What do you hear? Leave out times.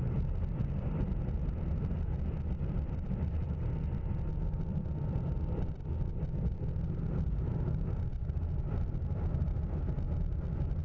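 Steady running noise inside the cabin of a Nanki limited-express diesel railcar travelling at speed, mostly a low rumble.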